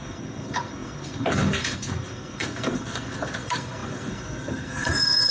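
A few sharp, irregular clicks from an opened IBM XT 10MB hard drive as its platter and head assembly are nudged by hand while the drive stalls and will not spin up under its own power. About four and a half seconds in, a steady high electrical whine starts as power returns to the drive.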